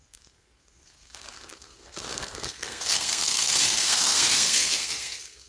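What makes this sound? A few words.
dry leaves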